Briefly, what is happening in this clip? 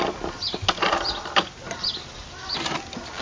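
Plastic low-rider tricycle being pedalled on a concrete sidewalk: the plastic wheels and pedals rattle with repeated clicks and short high squeaks.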